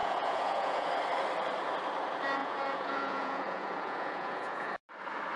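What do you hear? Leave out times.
Steady rush of road and wind noise from a car travelling at highway speed beside tractor-trailers.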